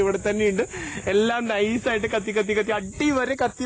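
A man talking, with a steady high-pitched chirring of insects behind him.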